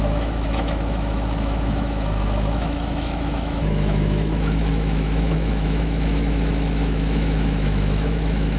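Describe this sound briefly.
Diesel engines of a JCB 3DX backhoe loader and a Swaraj 744XT tractor, the tractor's a three-cylinder diesel, running steadily at idle.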